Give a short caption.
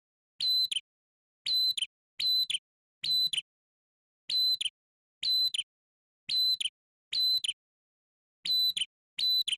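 Male ashy tailorbird calling.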